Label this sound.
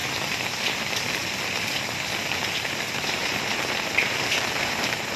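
rain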